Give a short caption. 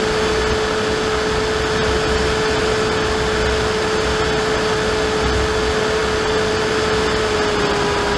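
Electric motor and propeller of an AXN Clouds Fly foam plane running steadily in flight, heard through its onboard camera: a steady hum over wind hiss.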